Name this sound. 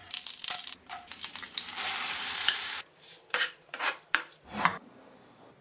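sizzling oil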